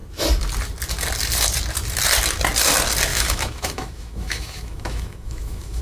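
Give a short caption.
Foil wrapper of a Panini Donruss basketball card pack being torn open and crinkled.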